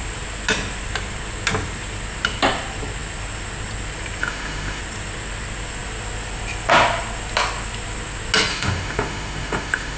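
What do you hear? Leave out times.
Scattered clicks and knocks of kitchen tongs handling boiled chicken drumsticks as they are lifted from the pot and set down on a cutting board.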